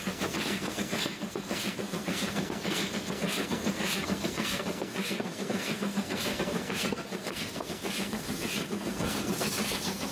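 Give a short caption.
Steam train running along the line, heard from a carriage, with a steady rhythmic clatter.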